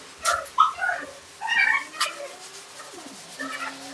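A few short, high calls like a small animal's, with some sharp clicks and plastic rustling in between.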